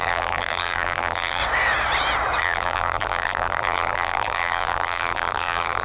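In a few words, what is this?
birds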